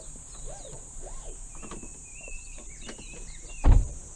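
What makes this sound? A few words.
car engine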